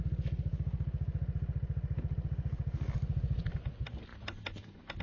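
Motorcycle engine running at low speed with an even, rapid low pulse, then dropping to a much quieter level about three and a half seconds in. A few sharp ticks and crunches follow near the end.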